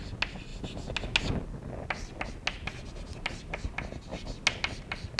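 Chalk writing on a chalkboard: faint, irregular taps and short scratches as letters are stroked onto the board.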